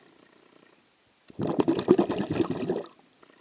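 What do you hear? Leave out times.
A snorkeler breathing through a snorkel.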